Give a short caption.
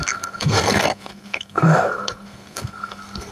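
Plastic LEGO Minifigures blind bag crinkling as it is handled, with small hard plastic LEGO pieces rattling and clicking as they are tipped out.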